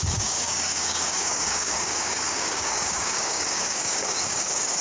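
Steady, high-pitched insect chorus from the surrounding bush, with a brief soft low thump just after the start.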